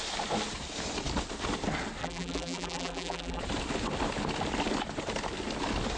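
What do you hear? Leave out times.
Wind rushing over a chest-mounted action camera's microphone as an electric mountain bike rides a dirt trail. The tyres roll over dirt, leaves and stones, and frequent short knocks and rattles come from the bike over the bumps.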